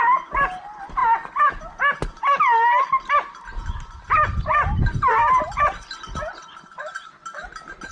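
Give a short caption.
A pack of hunting dogs baying on the trail of wild boar: many short, quick yelps.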